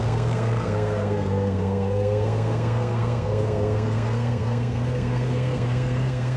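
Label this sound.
truck engine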